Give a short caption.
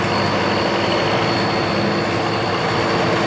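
Vintage Case farm tractor engines running steadily under load while pulling plows through the soil.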